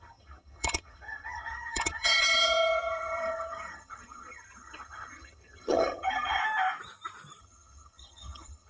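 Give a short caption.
Roosters crowing.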